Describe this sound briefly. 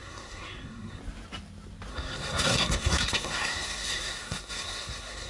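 Handling noise: rustling and scraping of the handheld phone against clothing.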